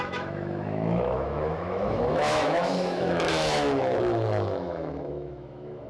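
A car engine revving hard as a car accelerates past, its pitch climbing with two loud surges in the middle, then falling away. A short, fast rattle comes right at the start.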